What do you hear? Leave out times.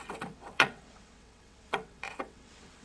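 Wooden cabinet and mechanism of an antique Columbia Grafonola phonograph being handled: an irregular run of knocks, clunks and clicks as it is readied to play a 78 rpm record.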